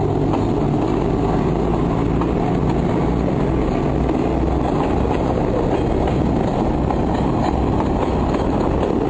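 DSG-class diesel shunting locomotive passing close by, its engine running steadily with a deep hum and rumble. Near the end the container wagons roll past behind it, with faint clicks from the wheels.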